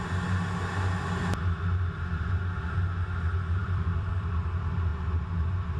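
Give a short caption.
Steady low rumble inside the cockpit of a Eurofighter Typhoon in flight, the noise of its twin Eurojet EJ200 turbofans and the air around the canopy.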